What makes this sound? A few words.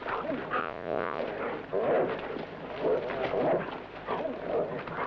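dog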